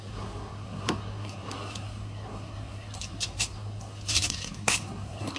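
Hands handling candy wrappers and plastic candy tubes: scattered crinkles and plastic clicks, the loudest near the end, over a steady low hum.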